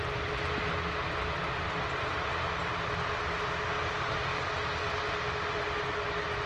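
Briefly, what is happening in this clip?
Airbus A340-600's four Rolls-Royce Trent 500 jet engines running steadily at taxi power as the aircraft lines up, an even rumble and hiss with a single steady whine underneath.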